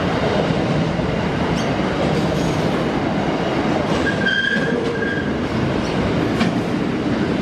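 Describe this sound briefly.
Freight train wagons rolling past: a steady, continuous rumble and rattle of steel wheels on rail with occasional clicks.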